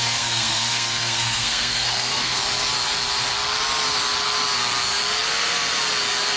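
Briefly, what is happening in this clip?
Angle grinder running and grinding the aluminum transom reinforcement plate: a steady motor whine over abrasive grinding noise, its pitch wavering slightly under load.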